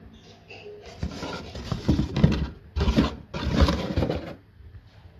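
Cardboard of a shipping box being handled: rustling, scraping bursts for about three seconds that stop a little past the middle.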